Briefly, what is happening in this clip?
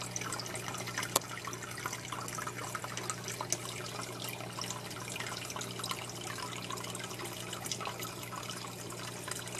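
Aquarium air bubbler and filter: steady bubbling and trickling water over a constant low hum.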